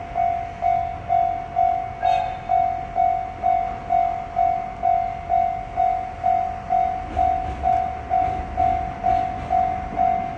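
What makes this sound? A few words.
level crossing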